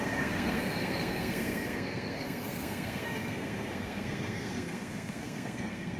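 Passenger train coaches rolling past along the platform as the train pulls in, a steady rumble of wheels on rail with thin, high wheel squeals. The sound eases gradually as the train slows.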